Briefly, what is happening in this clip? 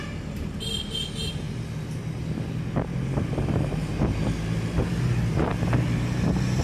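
Safari jeep's engine running steadily as it drives along.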